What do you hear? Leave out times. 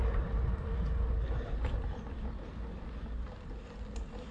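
Wind buffeting the camera's microphone on a bicycle ride, a loud low rumble.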